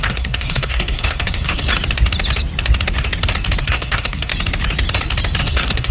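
A rapid run of light clicks, many a second, with a short break about two and a half seconds in.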